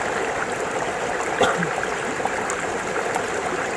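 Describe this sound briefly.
Steady rush of flowing stream water.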